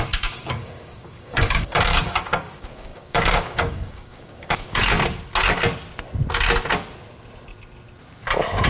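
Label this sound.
ratchet wrench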